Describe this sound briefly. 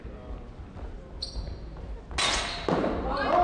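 Steel longswords clashing in a fencing exchange.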